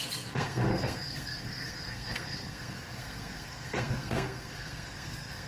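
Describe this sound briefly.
A few short knocks and clatters from handling things at a sink.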